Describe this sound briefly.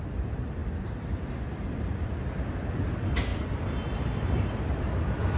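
Steady low rumbling noise on a phone's microphone.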